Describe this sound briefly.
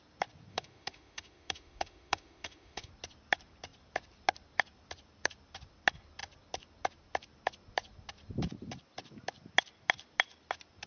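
Stone pestle knocking in a stone mortar while pounding salt and chilli.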